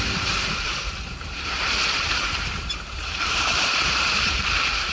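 Sea water rushing and splashing along the hull of a sailing yacht under way, swelling twice, about two and four seconds in.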